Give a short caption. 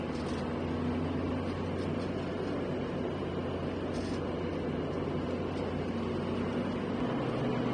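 A car engine with tyre and road noise, heard from inside the cabin while driving: a steady low drone.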